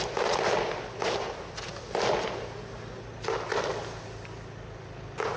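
Fireworks display: aerial shells bursting with sharp bangs, about seven in all, each fading off in an echo. The bangs come in quick succession at first, then more sparsely toward the end.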